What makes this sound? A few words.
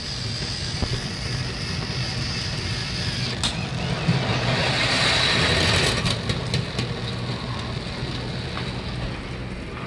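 electric motor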